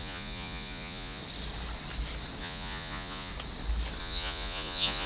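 Rural outdoor ambience: small birds chirping, with a quick run of chirps about three and a half seconds in, over a steady high-pitched whine and a few light clicks.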